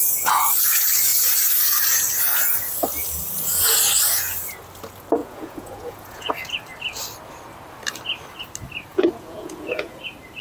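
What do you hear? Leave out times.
Garden hose spray nozzle spraying water onto a fish fillet on a plastic cutting board.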